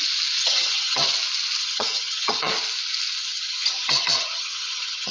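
Tadka of onion, tomato and spices sizzling in hot oil in a kadai. A spatula stirs it, with several sharp scrapes and knocks against the pan.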